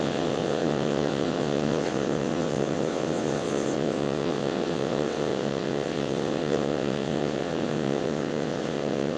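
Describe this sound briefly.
Steady wash of sea surf on a rocky shore, with some wind.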